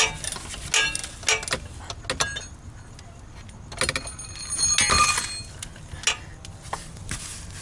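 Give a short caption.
Hand tools working on the car's underside.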